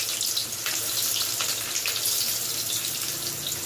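Sliced onions sizzling in hot mustard oil in a kadai, a steady hiss with frequent small crackles.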